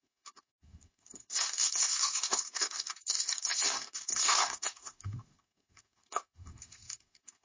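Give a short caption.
A silver foil trading-card pack wrapper being torn open and crinkled by hand, in two stretches.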